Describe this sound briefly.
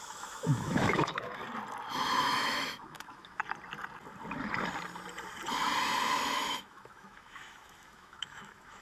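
Scuba diver breathing through a regulator underwater.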